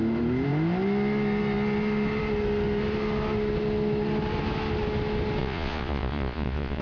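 Can-Am Maverick X3's big-turbo three-cylinder engine, heard from inside the cab under full throttle. It revs up at launch over about a second, then holds one steady high pitch for about five seconds while the CVT keeps the revs pinned, before the engine note drops out into wind and road noise. The driver feels the engine ran out of RPM, topping out around 8,800 past its power band, and thinks the clutching needs adjusting.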